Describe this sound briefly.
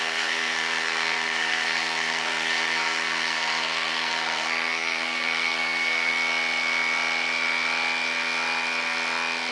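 Flex brushless impact driver hammering without a break as it drives a 10-inch lag screw into a wooden block under heavy load. The sound is a steady, even buzz.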